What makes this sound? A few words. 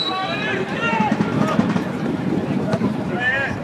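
whistle, voices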